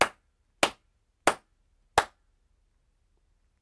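A man clapping his hands four times, slowly and evenly, about two-thirds of a second apart, acting out the lone applause he heard.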